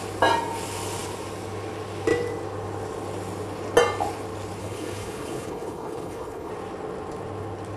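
Semolina and vegetable upma being stirred with a silicone spatula in a nonstick pan just after hot water went in, the wet mixture sizzling. Three sharp clinks of the spatula against the pan ring briefly, about half a second, two seconds and four seconds in.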